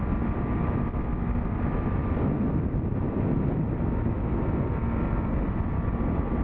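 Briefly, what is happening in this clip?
Honda CB600F Hornet's inline-four engine with an Atalla 4x1 exhaust running steadily at highway speed, under heavy wind noise.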